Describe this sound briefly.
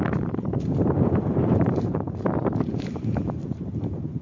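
Wind buffeting a phone's microphone in uneven gusts, with scattered small knocks.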